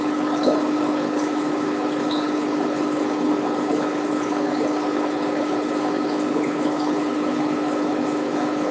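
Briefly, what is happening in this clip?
Aquarium filter and pump running: a steady trickle of water over a constant hum, with a few faint ticks.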